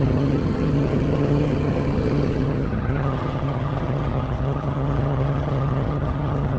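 Honda Africa Twin's parallel-twin engine running steadily under way on a gravel road, with wind and tyre noise. About two and a half seconds in, the sound changes abruptly to a slightly quieter, lower drone.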